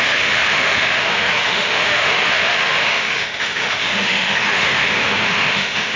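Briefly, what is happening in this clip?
Short circuit arcing on a railway's overhead electric line, giving off a loud, steady, roaring hiss.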